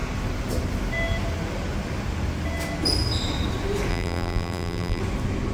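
Steady low rumble of background noise at a shopping-centre entrance, with a few short high-pitched tones about halfway.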